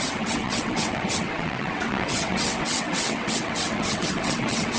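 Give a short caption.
Paint spraying.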